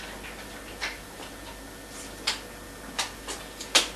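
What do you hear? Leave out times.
Irregular light clicks and taps of things being set down and handled, about eight or nine spread unevenly.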